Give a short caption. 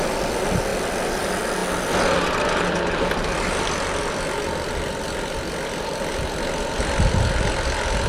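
Wind buffeting the microphone of a camera on a moving bicycle.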